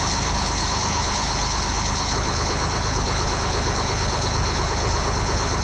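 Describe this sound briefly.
Fire truck's engine running steadily with its fire pump engaged, with a steady high-pitched tone above it.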